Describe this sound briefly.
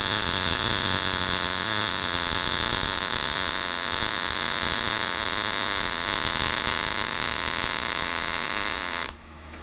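Semi-automatic MIG welding arc from a DECAPOWER XTRAMIG 200SYN in synergic mode at 120 A and 17.5 V, laying a bead on 2 mm-wall square steel tube.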